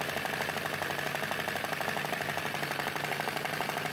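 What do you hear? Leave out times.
Model flame-flicker Stirling engine running at high speed after being throttled up: a fast, even, steady mechanical clatter of rapid ticks.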